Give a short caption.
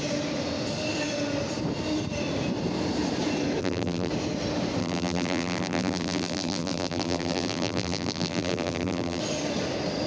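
Empty intermodal well cars of a freight train rolling past, steel wheels rumbling and clacking over the rail joints.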